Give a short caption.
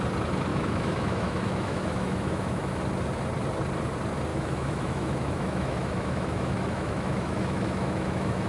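Scania K270UB city bus's rear-mounted diesel engine running close by.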